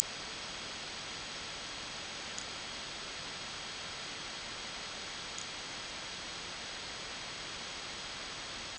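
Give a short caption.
A pure 7881 Hz sine-wave test tone: a single steady high-pitched whistle held at constant level, with nothing else.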